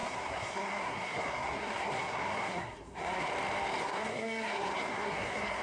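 Handheld electric stick blender running steadily as it purées a keluak (black nut) spice paste in a tall beaker. It cuts out briefly about three seconds in, then runs again.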